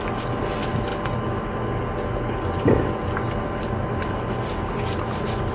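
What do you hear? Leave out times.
Saint Bernards licking and smacking at leftover pie crumbs close to the microphone: faint wet mouth clicks over a steady hum.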